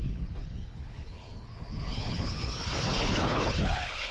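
Arrma Outcast 4S RC monster truck's brushless electric motor and drivetrain whining under throttle, the whine rising and falling in pitch from about halfway through, over rumble and wind on the microphone.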